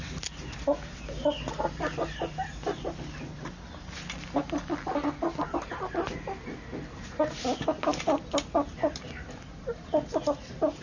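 Chickens (a rooster and two hens) clucking as they feed, in runs of quick short notes several a second, with a few sharp clicks between them.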